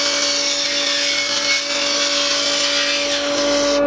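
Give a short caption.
Table saw ripping a thin strip of mahogany along the fence, the blade's cutting noise over the steady hum of the running motor.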